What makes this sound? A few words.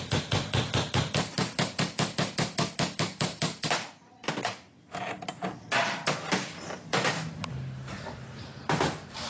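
hammer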